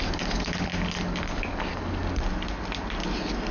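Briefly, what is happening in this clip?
Plastic icing piping bag crinkling and crackling as it is handled.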